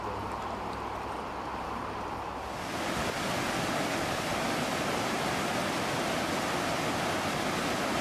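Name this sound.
river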